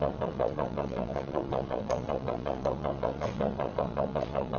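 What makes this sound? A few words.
heart monitor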